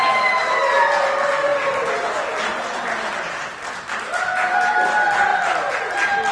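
Audience applauding, with long drawn-out whooping cheers: one right at the start and another around the middle.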